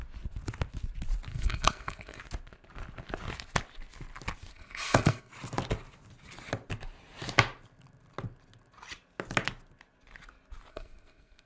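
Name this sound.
plastic packaging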